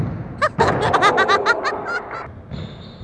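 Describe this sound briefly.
A football bouncing and being struck, with players' voices calling out over it.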